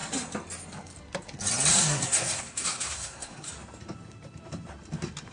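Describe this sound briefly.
Handling noises as a hand strokes cats: light taps and rubbing.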